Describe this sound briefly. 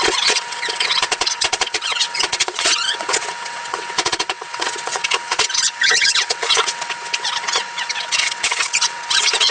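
Foam-board and shell model-railroad mountain scenery being pried and broken apart by hand: many sharp cracks and snaps in quick, irregular succession.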